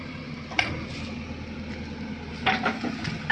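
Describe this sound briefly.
JCB 3DX backhoe loader's diesel engine running steadily as the backhoe arm digs, with scattered sharp clanks and knocks from the bucket and linkage.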